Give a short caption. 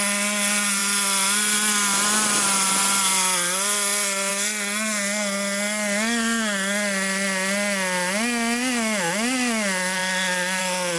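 Petrol chainsaw in a chainsaw mill running at high speed while ripping lengthwise through a log.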